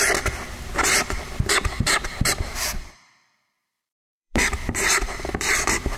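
Marker pen scratching across a writing surface in quick short strokes, in two runs with a silent pause of about a second and a half between them.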